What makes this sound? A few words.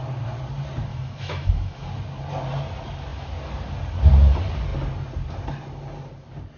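furniture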